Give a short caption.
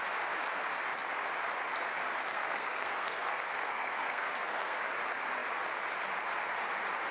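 Audience applauding steadily in a theatre after a sung duet.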